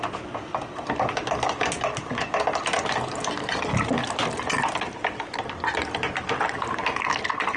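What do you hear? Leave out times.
A knife cutting raw pork liver on a wooden chopping board.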